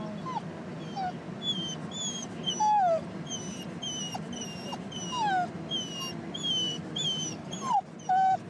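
Dog whimpering inside a car: a rapid string of short, high-pitched whines, many falling in pitch, about two a second, over the steady hum of the car.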